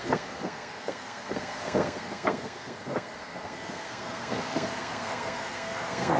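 Metro train running inside the passenger car as it pulls out of a station into the tunnel. Over a steady rumble come irregular clunks and rattles, and a steady motor whine runs through the middle of the stretch.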